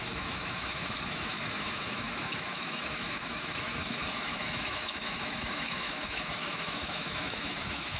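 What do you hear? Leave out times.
Water pouring and splashing steadily over a metal gas grill, running off its lid and control panel onto concrete.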